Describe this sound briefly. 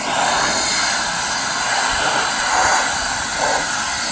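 Pressure washer spraying water hard against the underside and frame of a grain trailer.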